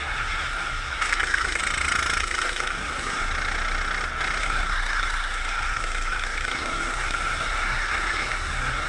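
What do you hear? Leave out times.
Racing kart's engine running at speed, heard from an onboard camera on the kart.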